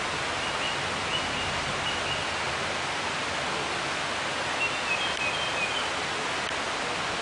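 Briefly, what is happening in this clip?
Steady outdoor background hiss with small birds chirping in short high notes now and then, and a few sharp clicks.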